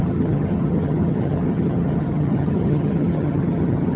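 Steady low rumble of room noise, even throughout, with no distinct sounds.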